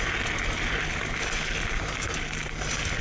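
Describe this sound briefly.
Mountain bike ridden along a dirt trail: tyres crunching and rattling over loose gravel, with wind buffeting the microphone.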